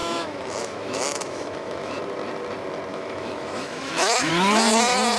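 Small two-stroke engines of large-scale petrol RC buggies revving in short blips, then a loud stretch of hard throttle about four seconds in, the pitch sweeping up and down.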